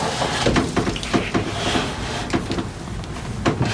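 Irregular light knocks and scrapes of hands working on a rough chainsaw-carved wooden gnome.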